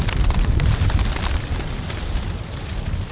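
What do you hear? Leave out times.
Rain pattering in strong wind.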